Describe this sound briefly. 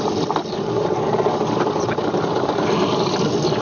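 Benchtop drill press running steadily, drilling into a small wooden piece held on its table.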